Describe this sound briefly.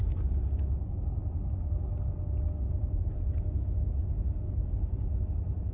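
The low, steady rumble of an overnight highway bus on the road, heard from inside a passenger compartment.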